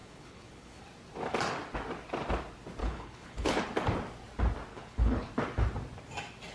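Kitchen handling clatter: a run of short knocks and clicks with several dull thumps, starting about one and a half seconds in, like utensils and cupboard or drawer doors being handled.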